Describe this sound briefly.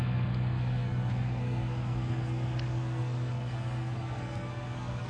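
A vehicle engine idling with a steady hum.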